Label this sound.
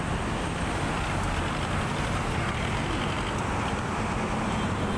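road traffic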